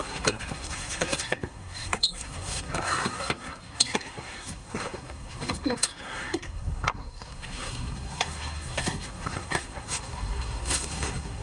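Hand tools and metal engine parts clinking and knocking in irregular short taps during reassembly, over a low steady rumble.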